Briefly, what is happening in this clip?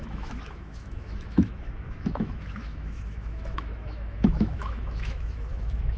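Canoe being paddled.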